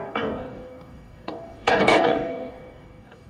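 Steel bull bar mounting bracket clanking against the truck frame and studs as it is fitted: several sharp metallic knocks, each ringing briefly, the loudest about one and a half seconds in.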